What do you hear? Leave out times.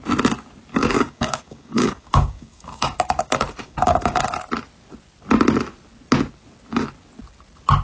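Dry chalk being bitten and chewed: a long string of short, crisp crunches, one after another with brief pauses between.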